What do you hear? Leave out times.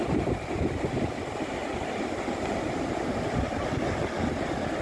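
Wind buffeting the microphone in an uneven low rumble, over the steady wash of breaking surf.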